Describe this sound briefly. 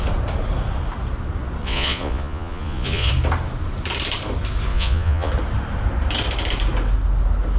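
Ratchet mechanism clicking in repeated short bursts, a stroke or a few at a time, with light metal handling noises in between.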